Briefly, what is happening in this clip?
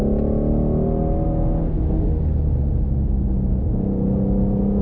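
2018 Shelby GT350's 5.2-litre flat-plane-crank V8 heard from inside the cabin, driven hard on track: its pitch climbs on each pull and drops back at shifts and lifts.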